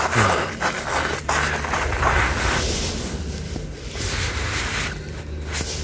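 Footsteps and clothing rustle from a person moving on foot with the microphone, irregular scuffs and swishes that ease off in the middle, over a steady low rumble.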